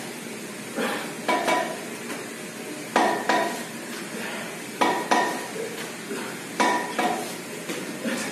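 Plate-loaded dumbbells clinking, the loose iron plates knocking together in pairs of sharp metallic clinks about every two seconds, in time with the lifts of a lateral raise.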